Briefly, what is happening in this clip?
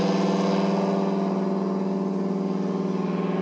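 Tiger Moth biplane's piston engine and propeller running as it flies past overhead. The steady note grows louder.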